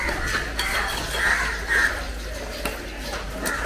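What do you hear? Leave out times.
Cleaver chopping fish on a wooden block.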